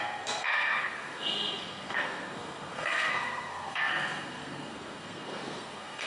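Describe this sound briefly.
Metal-spiked shoes stepping across a wet floor coating.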